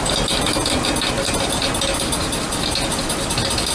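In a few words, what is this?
trumpet valves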